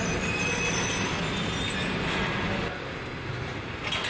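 Industrial bakery conveyor oven and its wire-mesh belt running: a steady mechanical rumble with a rattling hiss, dropping slightly in level about three seconds in.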